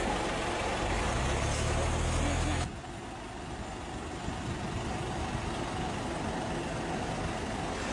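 Vehicle engines and road traffic noise, loud with a low rumble for about three seconds, then cutting abruptly to a quieter steady traffic hum.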